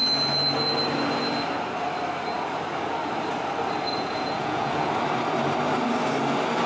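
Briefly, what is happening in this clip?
KiHa 47 diesel railcar pulling away from the platform: its diesel engine runs.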